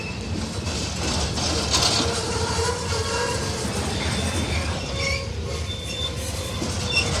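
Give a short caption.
Coal hopper cars of a freight train rolling past close by: a steady low rumble of steel wheels on rail.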